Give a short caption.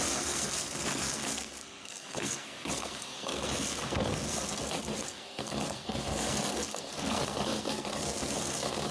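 Vacuum cleaner sucking confetti and shredded paper off a carpet through a bare metal wand: a steady running motor with irregular crackling and clicking as the pieces are pulled up the tube.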